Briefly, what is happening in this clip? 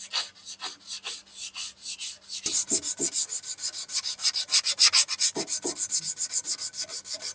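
Sandpaper wrapped around a brass tube, rubbed by hand over the curved steel of an axe head in quick back-and-forth strokes.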